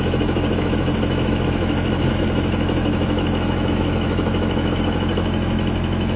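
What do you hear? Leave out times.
Sirona inLab MC XL dental milling unit running through its calibration cycle: a steady machine hum.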